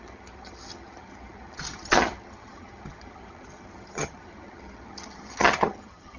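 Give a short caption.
Power cords and their plugs being handled and lifted out of a cardboard box with styrofoam packing: irregular clicks, knocks and light clinks.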